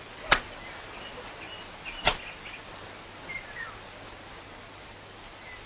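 Two brief, sharp sounds, about 0.4 and 2.1 seconds in, over a steady outdoor background with a few faint bird chirps.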